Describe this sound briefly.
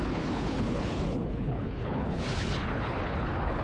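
Freefall wind rushing and buffeting hard over a skydiving camera's microphone, loud and unbroken, thinning briefly now and then as the flyer's position in the airflow changes.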